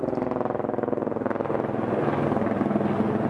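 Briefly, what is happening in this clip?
An engine running close by and passing.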